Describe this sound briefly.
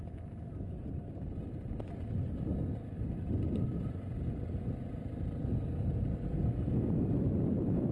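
Yamaha Serow's air-cooled single-cylinder four-stroke engine running under way off-road.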